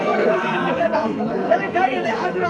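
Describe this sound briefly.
Several voices talking at once, overlapping one another without a break.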